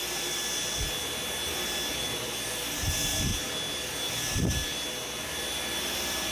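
Dyson V10 cordless stick vacuum running steadily with a high motor whine as its cleaner head is pushed over carpet tiles. There are a few dull knocks, the loudest about four seconds in.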